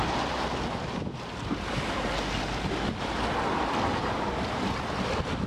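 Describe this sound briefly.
Wind buffeting the camera microphone in a strong, gusty rumble over the wash of choppy water, swelling and easing a few times.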